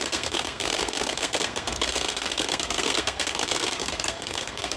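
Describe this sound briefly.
Consumer fireworks fountain crackling: a dense, continuous rattle of rapid small pops as it sprays sparks.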